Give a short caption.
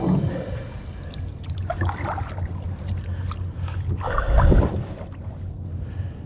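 Irregular scraping, rustling and knocks of a plastic folding kayak being handled and assembled.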